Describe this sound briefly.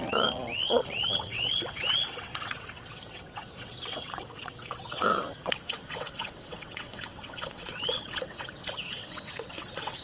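Water trickling and splashing from a bamboo water wheel into a small fish pond, with light ticking clicks throughout. Runs of four or five quick rising chirps come a few times.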